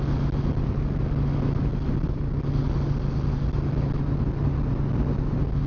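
Harley-Davidson V-twin motorcycle engine running steadily at cruising speed, a constant low hum under the rush of wind and road noise.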